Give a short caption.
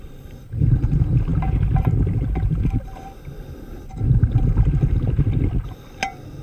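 A diver's breathing regulator heard underwater.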